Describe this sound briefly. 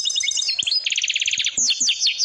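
Agate canary singing.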